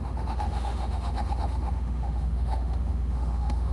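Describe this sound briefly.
Stylus nib rubbing and scratching across the screen of a Huion Kamvas GT-191 pen display in many quick coloring strokes, over a steady low hum.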